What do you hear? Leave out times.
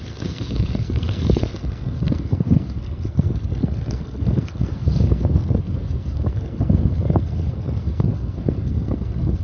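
Wind buffeting the microphone over the rumble of a bicycle rolling on rough asphalt, with frequent small knocks and rattles.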